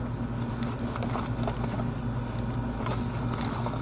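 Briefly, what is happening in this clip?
A steady low mechanical hum, with scattered light clicks and rattles of parts being dug through in a bag in search of a spare contactor.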